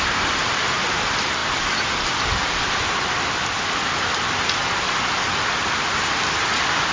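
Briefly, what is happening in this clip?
Steady rain falling, an even patter with a few faint low knocks scattered through it.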